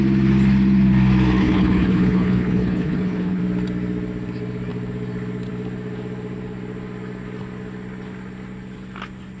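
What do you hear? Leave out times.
Motor vehicles driving past on a road.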